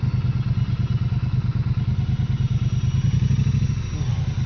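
Vehicle engine idling with a steady, fast, even pulse.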